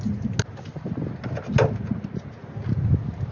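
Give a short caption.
Scattered small clicks, taps and scrapes of a hand screwdriver and plastic grille parts as bolts are screwed back in on the underside of a car bonnet.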